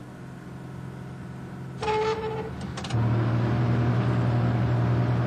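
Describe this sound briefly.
Truck engine running under load, heard from inside the cab and growing louder.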